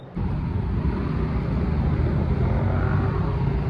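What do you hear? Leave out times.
Street traffic on a wet road, with cars and motor scooters passing and a heavy low rumble.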